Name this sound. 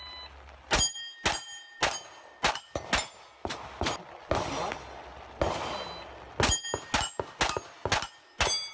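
carbine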